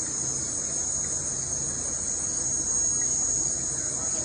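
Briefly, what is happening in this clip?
Insects chirring in a steady, high-pitched chorus.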